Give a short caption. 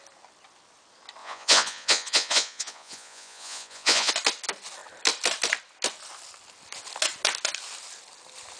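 Paintball markers firing in rapid volleys: each volley is a quick string of sharp pops.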